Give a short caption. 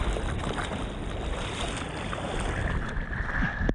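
Sea water rushing past a camera mounted on a bodyboard riding through the surf, with wind buffeting the microphone.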